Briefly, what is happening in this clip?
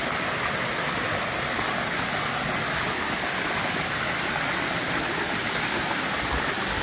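Rain-swollen, muddy creek rushing over rocks: a steady rush of running water, high after heavy rain.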